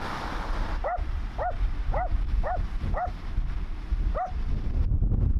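A dog barking six short, high barks about half a second apart, over a loud steady rush of wind and splashing floodwater.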